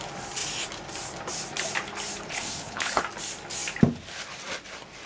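Quick soft brushing strokes, about three a second, sweeping up the leftover sulfur powder, with one dull thump about four seconds in. The strokes grow fainter after the thump.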